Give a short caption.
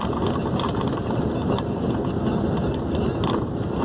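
Steady engine and road noise inside a moving vehicle's cab, with a few sharp rattles at irregular moments.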